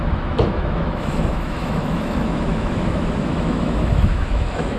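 Wind rumbling on the microphone of a moving mountain bike's rider-view camera, with a single sharp click about half a second in.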